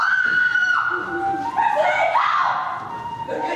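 A high-pitched staged scream held for about a second, then more cries and excited voices as the actors scuffle.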